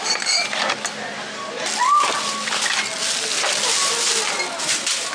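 Glass bottles clinking and knocking as they are handled and pulled from a shelf, a series of short sharp clinks, with some voices in the background.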